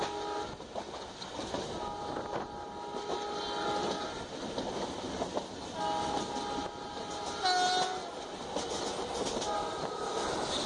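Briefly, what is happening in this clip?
Running noise of a train heard from a coach window: steady wheel-on-rail rumble and clatter.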